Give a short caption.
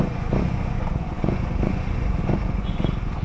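KTM Duke 250's single-cylinder engine running steadily through its modified exhaust as the bike is ridden at low speed.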